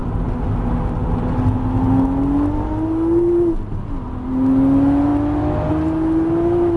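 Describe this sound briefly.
Audi B5 RS4's twin-turbo V6 under hard acceleration on track, heard from inside the car: the engine note climbs steadily in several long pulls, each ended by a quick gear change that drops the pitch.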